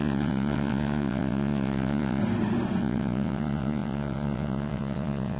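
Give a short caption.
Diesel engine of an Agrico 4+400 four-wheel-drive tractor running steadily under load while pulling a six-row ripper through the soil.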